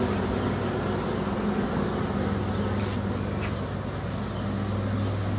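A large swarm of honey bees buzzing: a steady low hum of many bees flying around the cluster and going in and out of a hive box.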